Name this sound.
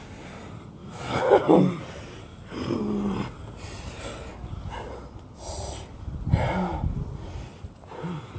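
breathing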